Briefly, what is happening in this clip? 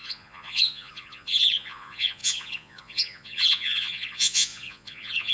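Birds chirping and twittering continuously: many short, high calls following one another rapidly throughout.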